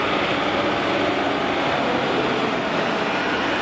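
Diesel engine of a heavy multi-axle Tatra dump truck running steadily under load as it drives along a dirt track.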